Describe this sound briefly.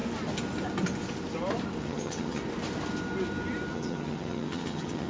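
Inside a city bus: steady low engine hum and cabin rumble.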